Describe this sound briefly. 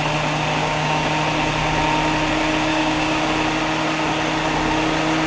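Small countertop blender's motor running continuously, pureeing red chillies, ginger, garlic and hot stock into a smooth chilli paste.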